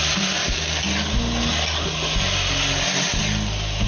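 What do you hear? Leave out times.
Sliced bitter gourd sizzling as it is stir-fried over high heat in an aluminium wok, with a metal spatula scraping and clicking against the pan as it is stirred.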